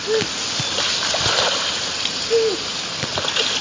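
A hooked hampala barb thrashing at the surface close to the bank, splashing and sloshing the water, with a few sharp clicks, the loudest about half a second in and again near the end.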